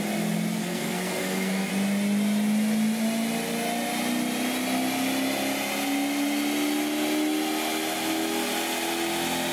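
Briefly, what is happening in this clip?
BMW E34 540i's 4.0-litre V8 under load on a chassis dyno, heard through an exhaust with no catalytic converters or resonators, a 2.25-inch X-pipe and a Supersprint muffler.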